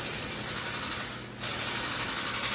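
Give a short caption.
Machine noise in a car repair shop.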